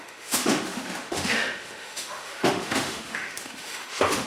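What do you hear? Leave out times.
Wrestlers' bodies thudding and slapping against a foam mat.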